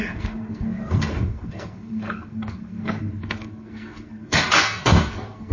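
A knock as a phone is set down on a hardwood floor, then scattered faint knocks and clicks. About four and a half seconds in come a few loud, short bursts of noise.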